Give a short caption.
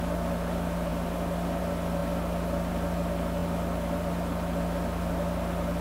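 A steady, unchanging low hum with a faint hiss over it.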